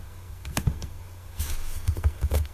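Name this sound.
computer keyboard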